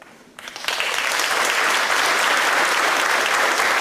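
Audience applauding: the clapping breaks out suddenly under a second in and stays loud and steady.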